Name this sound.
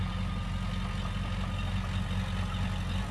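diesel engine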